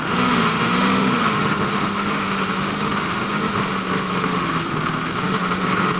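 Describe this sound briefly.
HPI Baja 5T's small two-stroke petrol engine running on its first start after the truck was stripped and cleaned.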